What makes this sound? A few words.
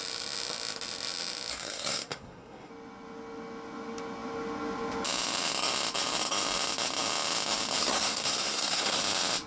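angle grinder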